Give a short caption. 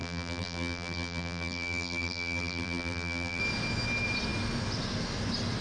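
Steady low background hum and rumble.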